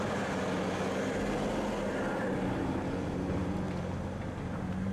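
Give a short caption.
Jeep Grand Cherokee SUV engine running at low speed as it crawls past over a rough dirt trail, with a steady low hum.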